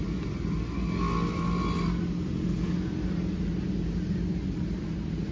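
Road traffic: a steady low rumble of car engines running on the street.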